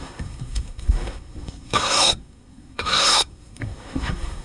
Just someone scraping wood
Scraping, friction